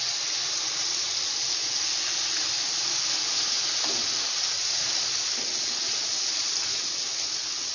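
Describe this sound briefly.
Hot oil sizzling loudly and steadily as a wet onion, tomato and yogurt paste is poured into fried spices in a wok and stirred.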